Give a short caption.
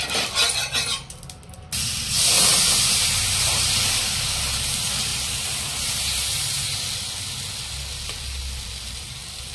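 Uttapam batter sizzling on a hot oiled tawa as it is ladled on and spread out.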